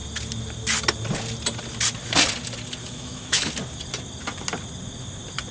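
Blue painter's tape being peeled off an RV's furnace access door in several short crackling rips, the loudest about two seconds in.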